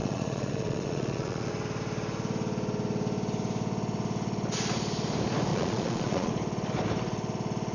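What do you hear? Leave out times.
Kintetsu 8400 series electric train arriving and braking to a stop in heavy rain, with brake and wheel squeals as it slows.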